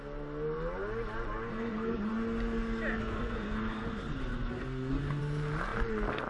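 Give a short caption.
Sea-Doo HX jet ski's two-stroke engine running at full throttle, over the hiss of spray and wind.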